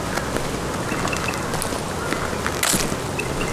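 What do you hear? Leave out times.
Footsteps crunching along a dry bush track.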